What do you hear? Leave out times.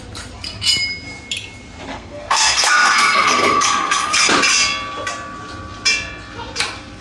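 Brass kitchen utensils clinking and knocking together as they are handled and set down.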